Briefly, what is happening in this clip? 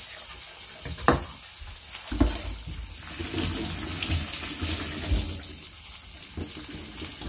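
Steady sizzle of a frying pan on the hob.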